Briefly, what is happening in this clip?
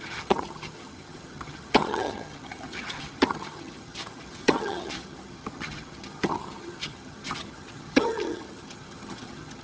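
A tennis rally on clay.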